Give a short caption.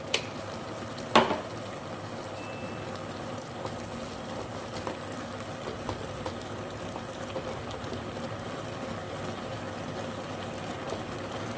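Steel pot of vegetable stew bubbling steadily on an induction cooktop.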